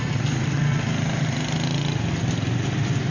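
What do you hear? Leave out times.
Motorcycle engine running steadily at low revs, a continuous low hum.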